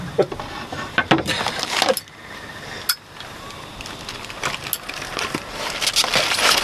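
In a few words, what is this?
handling noise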